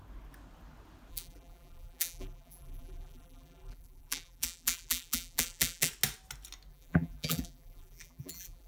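Metal clicks and knocks from hand tools and parts being worked on a dismantled Piaggio Si moped engine crankcase: a few scattered clicks, then a quick even run of about ten sharp clicks, four or five a second, and two heavier knocks near the end.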